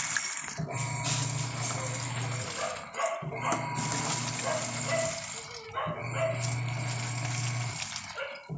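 Top-load automatic washing machine running its wash cycle: the pulsator motor hums while the sudsy water churns, stopping briefly and reversing every two to three seconds. The machine is washing normally on a newly replaced controller board.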